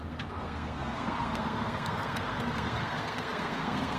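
A door clicks open at the start, then steady outdoor background noise with a low rumble of distant road traffic.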